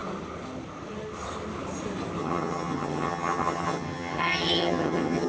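Sydney Trains Waratah A-set electric double-deck train running into the platform, its rumble growing louder as it passes close by. A brief wavering high-pitched sound comes about two-thirds of the way through.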